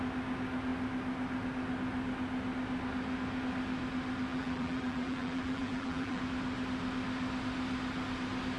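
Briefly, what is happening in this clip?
Double-drum asphalt roller's diesel engine running steadily at close range, a loud unbroken drone with a strong steady hum.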